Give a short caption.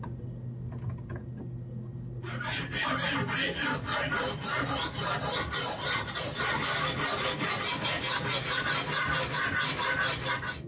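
Sharpening stone on a guide rod stroked rapidly back and forth along a knife blade clamped in a homemade sharpening jig: three bouts of rhythmic scraping. Between the bouts come a few sharp knocks and clicks, and a single loud knock ends the last bout.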